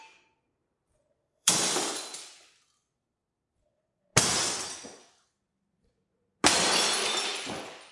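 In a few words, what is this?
glass beaker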